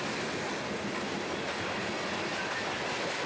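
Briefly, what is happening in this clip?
Empty coke cars of a freight train rolling past close by.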